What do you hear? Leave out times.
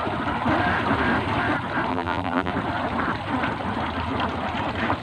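A flock of five-month-old domestic ducks quacking, many calls overlapping in a constant chorus.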